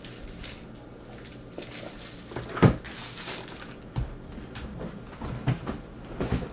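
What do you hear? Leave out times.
Rummaging and handling sounds: scattered knocks, rustles and clicks as plastic card top loaders are fetched.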